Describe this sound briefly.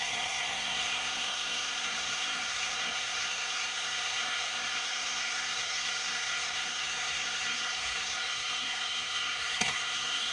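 Benchtop mini lathe running under power while turning a metal part, giving a steady motor-and-gear whine made of several held tones.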